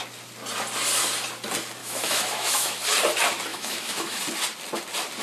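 Cardboard boxes scraping and rustling as a tight-fitting retail box is pulled up out of its shipping carton, with a few light knocks.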